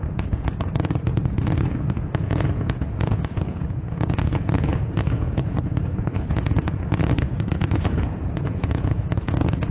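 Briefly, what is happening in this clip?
Fireworks display.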